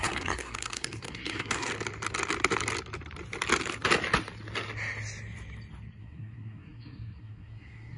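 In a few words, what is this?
plastic bag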